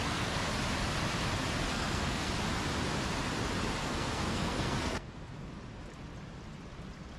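Creek water pouring over a low mill dam and rushing through rocky rapids: a loud, steady rush of white water. About five seconds in it cuts off suddenly to a much quieter background.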